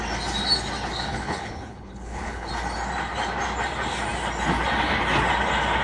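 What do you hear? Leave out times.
Crawler bulldozer working, its diesel engine running under load with the steel tracks clanking and squealing.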